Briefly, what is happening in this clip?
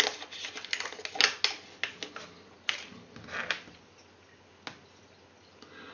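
Hands handling a Kinder Surprise toy, its crinkly wrapper and paper leaflet.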